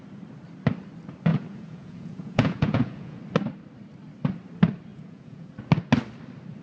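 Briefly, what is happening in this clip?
Aerial fireworks shells bursting: an irregular run of sharp bangs, some in quick pairs and clusters.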